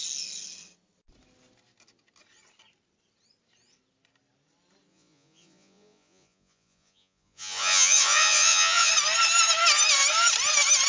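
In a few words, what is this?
electric planer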